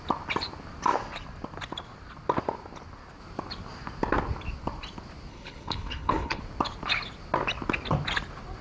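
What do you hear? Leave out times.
Tennis rally on a hard court.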